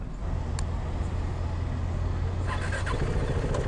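Motorcycle engine running steadily under way, a low drone with road noise. About three seconds in the sound changes to a steadier, higher hum.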